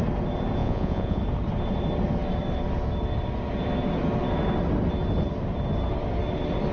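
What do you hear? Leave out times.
Yanmar mini excavator's diesel engine running steadily with its hydraulics working as the bucket and thumb drag a log along a pond bank.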